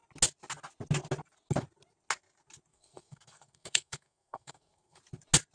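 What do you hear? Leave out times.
Plastic case of a Toshiba laptop battery pack being pried open with a knife.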